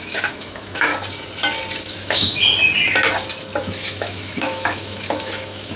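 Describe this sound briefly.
Peeled boiled quail eggs frying in hot oil in a nonstick pan, sizzling with scattered clicks as they are stirred and rolled with a wooden spatula.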